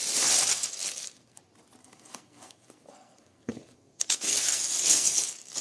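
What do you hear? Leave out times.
Clear plastic bag crinkling as sneakers are pulled out of it, in two long stretches of rustling. A light knock comes between them.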